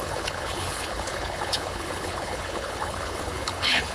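Langsat fruit being peeled with the fingers and bitten into: a few short, crisp, juicy sounds, the loudest near the end as a piece goes into the mouth, with a short hum. Behind them runs a steady rushing like a stream.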